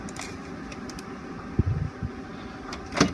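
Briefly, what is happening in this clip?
HP Officejet inkjet printer printing a page.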